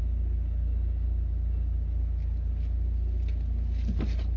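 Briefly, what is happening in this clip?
A stationary car's engine idling steadily, heard from inside the car.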